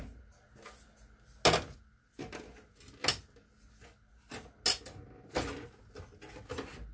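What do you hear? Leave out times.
Plastic and metal parts of an HP workstation's open case being unlatched, lifted out and set down: scattered clicks and knocks, a few of them sharp.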